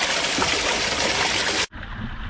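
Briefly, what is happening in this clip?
Spring water trickling and splashing down a rock face in a small waterfall, a steady rush of running water that slowly grows louder.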